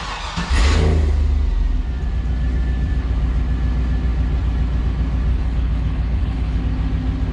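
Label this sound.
car exhaust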